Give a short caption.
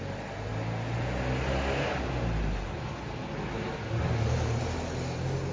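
A motor vehicle engine running.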